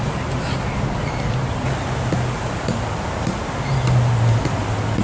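Sharp taps of a wooden stick, starting about halfway in and coming in an even rhythm of roughly two a second, over a faint low hum that comes and goes.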